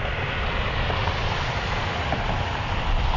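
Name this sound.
jet engine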